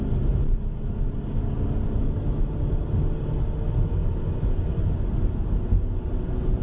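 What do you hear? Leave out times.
BMW 120d's four-cylinder turbodiesel accelerating at high speed, heard from inside the cabin over heavy, steady road and wind noise.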